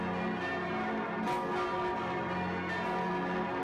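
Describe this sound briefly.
Swinging bronze church bells ringing in full peal, heard from right beside the large Stephanus bell in the bell frame: a dense, irregular run of overlapping strokes over a continuous hum of ringing tones. The recording is made through sound damping.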